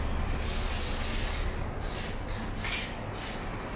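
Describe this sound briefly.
Aerosol spray paint can hissing as graffiti is sprayed onto a wall.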